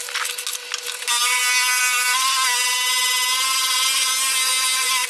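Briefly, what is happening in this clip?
Cordless drill spinning a wooden handle blank while sandpaper is pressed around it.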